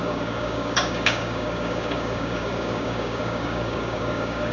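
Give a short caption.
Metal tools clinking and scraping against a chainsaw while its chain tensioner screw is worked with a screwdriver.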